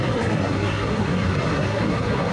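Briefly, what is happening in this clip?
Steady city street ambience in a narrow lane.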